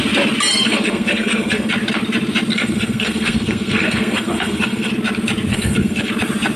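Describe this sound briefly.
An engine running steadily at idle, a constant low hum.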